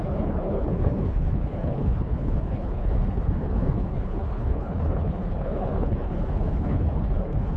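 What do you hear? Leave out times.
Steady wind buffeting the microphone over the low rumble of a ferry under way as it turns away from the pier.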